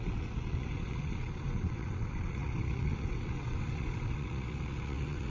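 New Holland 4710 Excel 4WD tractor's diesel engine running steadily under load as it works through a flooded, muddy paddy field, heard from a distance as a low, even rumble.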